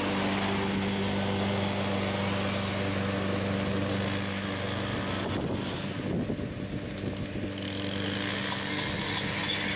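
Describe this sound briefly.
Gas push mower engine running steadily under load while cutting grass, together with the higher whine of a string trimmer edging alongside.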